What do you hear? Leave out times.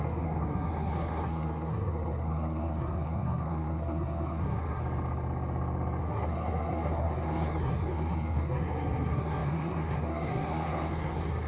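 An engine running steadily at an even pitch.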